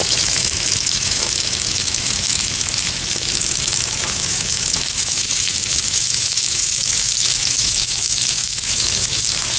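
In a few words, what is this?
frying sausage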